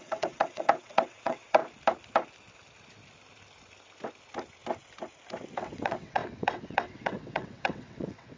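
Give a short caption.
Heavy cleaver mincing raw meat on a wooden log chopping block.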